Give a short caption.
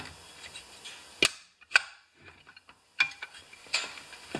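Hand tools and small parts clicking, tapping and scraping against a chainsaw's housing during hand assembly, in irregular sharp knocks.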